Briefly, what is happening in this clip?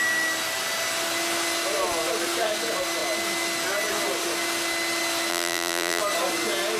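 A yellow canister wet/dry shop vacuum switched on: its motor spins up with a rising whine.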